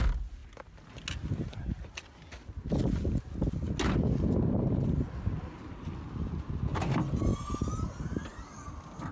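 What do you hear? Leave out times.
Car doors and a hatch being opened and shut: a few sharp latch clicks and thuds.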